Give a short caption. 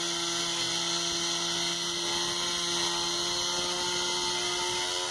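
Small CNC router spindle running steadily as its bit carves into a wooden block: a steady motor whine with the hiss of the cut.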